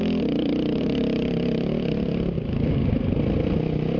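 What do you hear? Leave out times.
Honda dirt bike engine running hard on a dirt trail, its pitch rising and falling as the throttle is opened and closed. Clatter from the rough ground runs through it.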